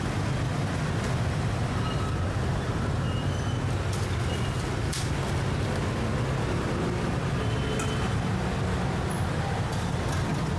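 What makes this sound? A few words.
traffic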